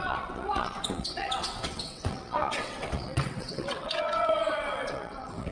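Futsal players calling out to each other, with one long shout about three and a half seconds in, over short thuds of the ball being kicked and bouncing on the court.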